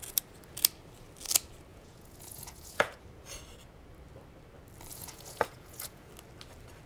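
Kitchen scissors snipping the straw bindings of a tied, braised pork trotter, then a knife cutting through the rolled pork. A handful of separate sharp snips and cuts come a second or two apart, the first three close together.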